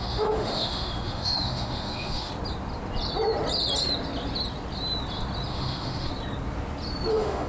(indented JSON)
{
  "title": "22 Adderley Terrace, Ravensbourne, DUNEDIN, New Zealand",
  "date": "2010-07-18 11:22:00",
  "description": "Bellbirds, wax-eyes & a suburban Sunday orchestra",
  "latitude": "-45.87",
  "longitude": "170.55",
  "altitude": "218",
  "timezone": "Pacific/Auckland"
}